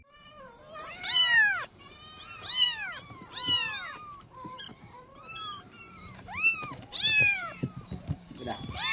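Kitten meowing over and over: about eight high-pitched meows, each rising then falling in pitch, starting about half a second in.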